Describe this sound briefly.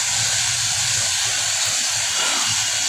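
Potato, tomato and spice masala frying in an oiled kadai, giving a steady sizzling hiss.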